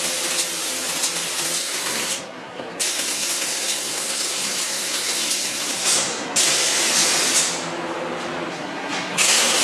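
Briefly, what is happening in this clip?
Compressed-air spray gun hissing in on-off bursts as its trigger is pulled and released while spraying epoxy primer.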